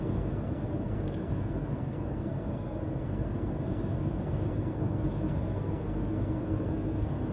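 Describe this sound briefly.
Cab noise of a Fiat Ducato-based motorhome driving at motorway speed: a steady drone of the diesel engine and tyres on the road, with a low hum that wavers slightly in pitch.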